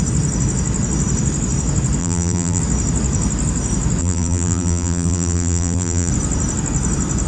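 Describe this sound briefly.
Chorus of crickets, a steady high-pitched trill that does not let up, over a low steady rumble.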